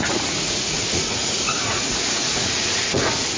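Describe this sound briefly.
Steam locomotive running, heard from its wood-loaded tender: a steady hiss and rumble broken by sharp clicks of the wheels over rail joints.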